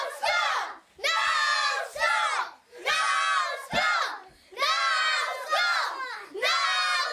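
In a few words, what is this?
children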